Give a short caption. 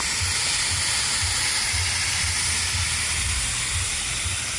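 Colored smoke fireworks hissing steadily as they burn, pouring out smoke.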